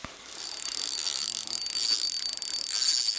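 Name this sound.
fishing reel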